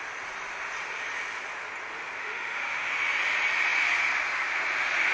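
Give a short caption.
Road traffic noise.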